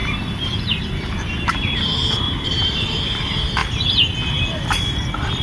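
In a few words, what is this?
birds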